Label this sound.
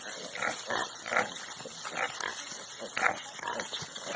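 animals fighting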